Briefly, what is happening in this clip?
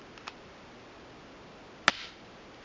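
Glock 23 .40-calibre pistol being handled: scattered sharp clicks of its trigger and action being worked.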